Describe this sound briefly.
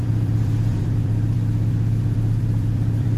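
Class 155 Sprinter diesel multiple unit at speed, heard from inside the passenger saloon: a steady, deep drone from its underfloor Cummins diesel engine and running gear, with no change in pitch.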